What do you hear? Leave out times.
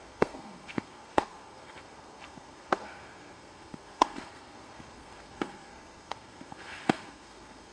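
Tennis balls struck by rackets in a rally.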